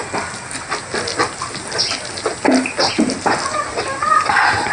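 Close-up mouth noises of eating rice and pork curry by hand: irregular wet chewing and lip smacks, with one sharp, loud smack about halfway through and a few short pitched sounds near the end.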